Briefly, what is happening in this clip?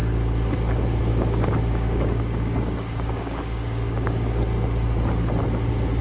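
Fishing boat's engine running steadily, a deep constant hum.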